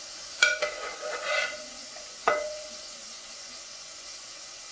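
A metal serving spoon knocks twice against a metal pot, ringing briefly each time, with some scraping as beans are ladled out. Under it runs a steady sizzle of food frying in a pan.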